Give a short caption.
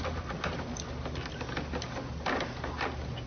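Light, scattered clicks and taps, about six of them, from hands tucking a wet towel and moving tubing and wiring at the back of a refrigerator, over a faint low hum.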